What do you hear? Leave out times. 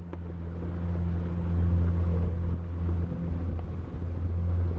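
Outboard motor of a small river boat running steadily under way, over a rush of water and wind.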